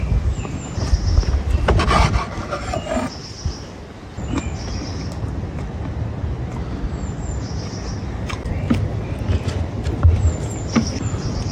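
A songbird singing a short high phrase, repeated every couple of seconds. About one and a half seconds in comes a brief clatter and scrape of grilled meat and a knife being handled on a wooden board, followed later by a few light clicks.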